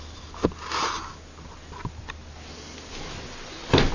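Low steady hum of an electric potter's wheel motor, fading out about three seconds in, with a few small handling clicks, a short hiss about a second in, and a knock right at the end.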